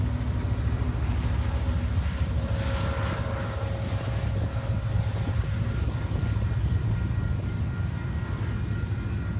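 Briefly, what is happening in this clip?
Freight train rolling past close by, with a steady rumble and clatter of car wheels on the rails.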